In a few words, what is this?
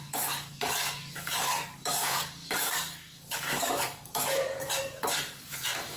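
spoon stirring pan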